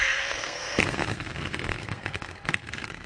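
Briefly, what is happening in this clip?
Fireworks.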